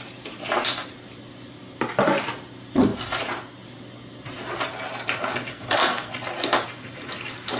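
A plastic parts bag rustling as it is cut open with scissors, then small metal parts, M3 screws and copper standoff pillars, clattering onto the table with a sharp clack about two and a half seconds in. Scattered clinks and bag crinkles follow as the parts are handled.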